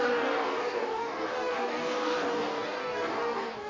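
A pack of super late model stock cars' V8 engines running at racing speed, several engines droning at slightly different pitches together and easing off a little near the end.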